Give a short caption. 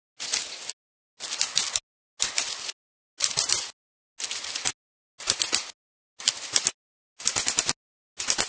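Snapping twigs, cracking branches and crunching dry leaves as a felled sapling is stomped on and pulled through the brush.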